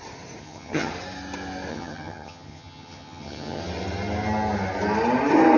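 Beef cattle mooing: a low moo after about a second, then a long moo that grows louder and is loudest at the very end. There is a sharp knock about half a second in.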